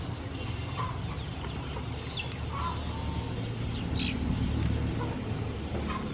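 Chickens clucking in short calls every second or two, over a steady low background rumble.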